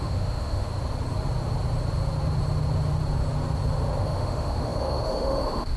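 Night insects trilling steadily at one high pitch, over the low hiss and rumble of a trail camera's microphone.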